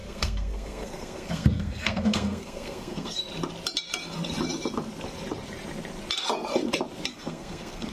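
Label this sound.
spatula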